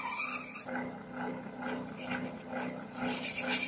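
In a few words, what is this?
lathe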